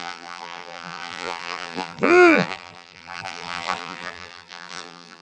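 Mud and water sloshing as a wooden levelling plank and the hooves of two water buffalo move through a flooded paddy field. About two seconds in comes one loud, short voice call that rises and then falls in pitch.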